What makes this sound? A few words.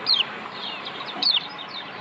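white-eye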